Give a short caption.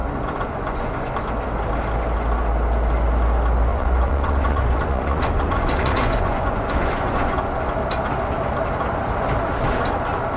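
Solaris Urbino 18 articulated city bus under way.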